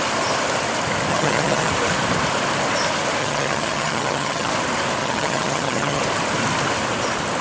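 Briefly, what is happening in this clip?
Floodwater rushing steadily past the piers of a footbridge, a constant even rush of fast-flowing river water.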